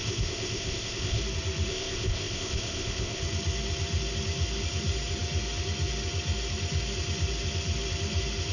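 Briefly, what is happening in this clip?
Vintage Märklin 3005 H0 model steam locomotive's electric motor and gear train whining as it runs on a roller test stand, with a low, even pulsing underneath.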